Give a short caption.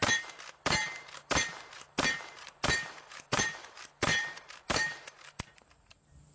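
Marlin 1894 lever-action carbine, chambered in .38 Special/.357 Magnum, fired rapidly.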